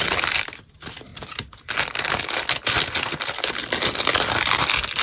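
Clear plastic packaging sleeve crinkling and crackling as it is handled, dropping away for about a second shortly after the start, then crinkling steadily again.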